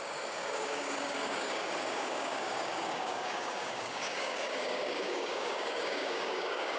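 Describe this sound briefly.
Freight train approaching and passing close by.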